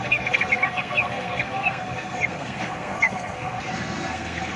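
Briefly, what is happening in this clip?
A large flock of three-week-old broiler chickens peeping and chirping without pause, many short high calls overlapping, over a steady hum.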